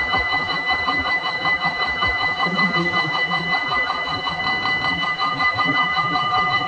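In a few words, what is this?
level crossing bell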